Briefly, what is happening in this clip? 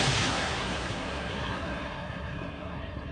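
Shinkansen bullet train passing at high speed.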